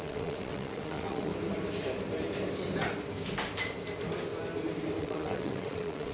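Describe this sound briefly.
Furniture hardware being worked over a steady background hum.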